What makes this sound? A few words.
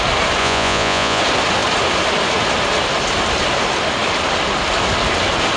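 rain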